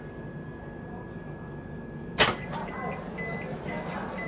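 A train's automatic passenger door releasing with one loud clunk about halfway through, followed by a run of short high warning beeps, about three a second, as the door stands open. A steady faint high whine and a low rumble underlie it before the clunk.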